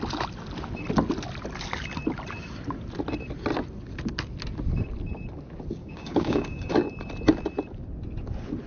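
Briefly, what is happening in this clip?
Sea water sloshing against a fishing kayak's hull in choppy conditions.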